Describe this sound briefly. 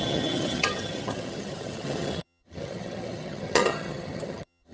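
Chicken cooking in an aluminium pot: sizzling and stirring, with sharp clicks of a spoon against the pot, over a steady hum. The sound comes in short clips cut apart by brief silences.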